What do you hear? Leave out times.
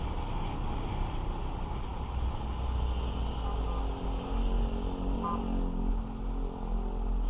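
Motorcycle ride in traffic heard through an action camera: steady road and engine noise under heavy, uneven wind rumble on the microphone.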